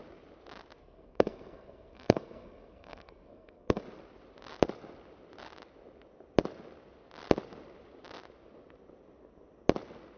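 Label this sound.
fireworks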